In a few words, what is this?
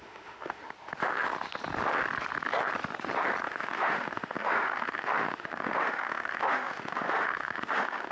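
footsteps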